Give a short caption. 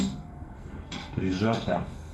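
Irregular clicks, taps and knocks of hard plastic and metal as a clamp is set against the table-saw blade and the miter gauge is shifted on the saw table.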